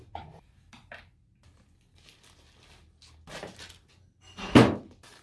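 Plastic packaging rustling and small knocks as boxed items are unpacked and handled, with one louder thump about four and a half seconds in.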